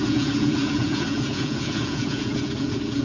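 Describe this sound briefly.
Electric walk-behind concrete floor grinder running steadily as it grinds a concrete slab with metal diamond tooling: a constant hum with a faint high whine over it.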